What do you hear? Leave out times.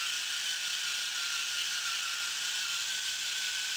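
Small electric gear motor driving a homemade wooden crawler-tractor model, running with a steady high whirring gear noise.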